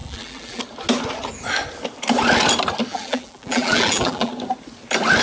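Briggs & Stratton flathead mower engine being pulled over on its recoil starter, about three short cranking pulls that never fire: it will not start, and it is not priming, which the owner thinks could be the primer bulb.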